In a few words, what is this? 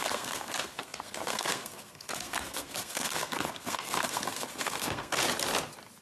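paper bag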